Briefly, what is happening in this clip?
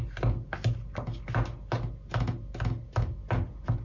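Plastic bench scraper chopping cubes of butter into flour in a bowl, cutting the butter in for a dough: a few light taps.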